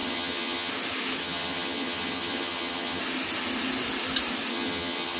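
Grated bottle gourd and prawns sizzling gently in a kadai over a gas flame: a steady hiss over a faint low hum, with two faint clicks near the end.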